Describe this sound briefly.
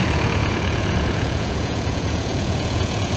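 Vintage tractors driving past one after another, their engines running steadily.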